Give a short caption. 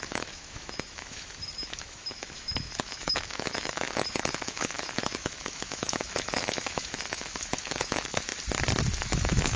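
Steady rain falling.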